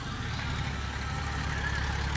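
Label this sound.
tractor engine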